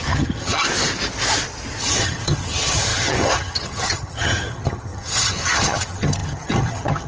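Irregular knocks, clicks and fabric rubbing from hands-on work around a car's engine bay, with a few sharper knocks in the second half.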